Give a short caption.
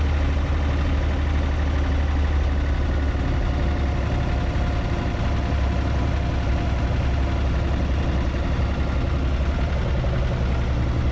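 UTB 445 DT tractor's three-cylinder diesel engine running steadily under way, heard from inside the cab as a steady low drone.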